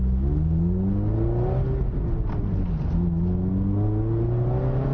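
Mazda MX-5 ND's four-cylinder engine through an Ulter-Sport stainless centre-exit exhaust with electric bypass valve, accelerating: its pitch climbs, falls briefly about two seconds in, climbs again and then holds steady. Heard from the open-top cockpit.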